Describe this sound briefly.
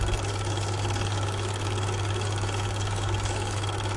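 Steady running noise of a Super 8 film projector: a constant motor hum with a fine mechanical rattle that does not change from start to end. It is not the train, because the film itself is silent.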